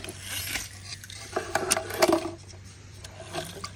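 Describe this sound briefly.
Toy monster trucks being handled: short scrapes, clicks and knocks in a few scattered clusters.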